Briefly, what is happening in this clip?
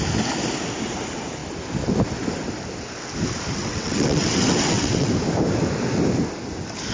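Small surf waves washing up the beach, the hiss swelling and falling several times, under steady wind noise on the microphone.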